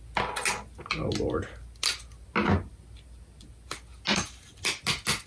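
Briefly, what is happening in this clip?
Scattered sharp clicks and taps from handling a plastic toy grapnel launcher and a small screwdriver while opening its battery compartment.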